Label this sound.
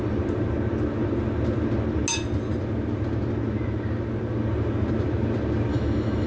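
spoon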